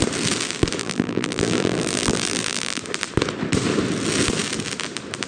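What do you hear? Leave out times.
Vuurwerkmania Double Demolition firework battery firing shot after shot.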